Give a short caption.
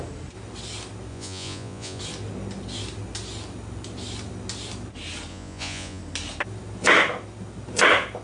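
Kitchen food-preparation sounds: scattered knocks, clatter and rustling of utensils and food over a faint steady hum.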